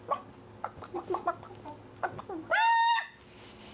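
A person imitating a hen: a run of short, uneven clucks, then a loud, high-pitched squawk lasting about half a second, just before two and a half seconds in.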